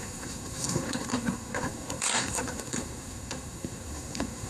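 Light clicks and ticks of model railroad track being handled and fitted, with one sharp snip of rail cutters trimming N scale rail a little over two seconds in.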